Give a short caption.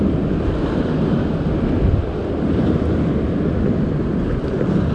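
Ocean surf washing over a rock platform: a steady rush of breaking waves with a few louder splashes, and wind on the microphone.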